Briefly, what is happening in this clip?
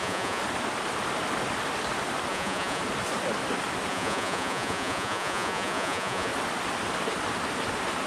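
Creek water rushing steadily over rocks in a shallow riffle, a constant even hiss with no break.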